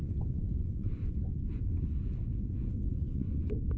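Wind buffeting the camera microphone, a steady low rumble. Faint scratching sounds and a couple of small clicks near the end come from hands working fishing line and a hook.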